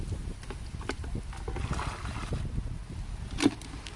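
Low wind rumble on the microphone and handling noise as a plastic bucket is tipped out into a pond, with a few light clicks and one sharp knock near the end.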